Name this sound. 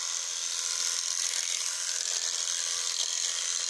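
sheep shears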